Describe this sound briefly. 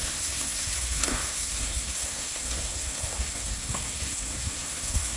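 Chicken sizzling as it grills over a fire, a steady hiss with scattered small crackles.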